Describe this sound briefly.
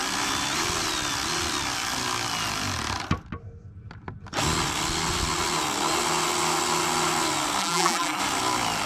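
Handheld power tool running bolts down in three bursts, a long one and a short one after the first, its motor pitch wavering as it runs.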